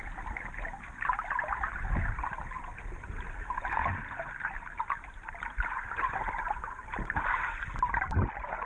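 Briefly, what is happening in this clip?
Muffled underwater sound through a GoPro's waterproof housing held below the surface: water gurgling and sloshing, with occasional dull thumps.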